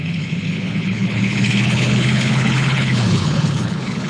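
Motor vehicle engine running close by, a steady low drone with a haze of road noise over it, which drops away shortly before the end.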